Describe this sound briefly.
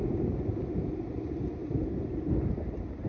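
Strong wind buffeting the microphone: a steady low rumble that swells and dips.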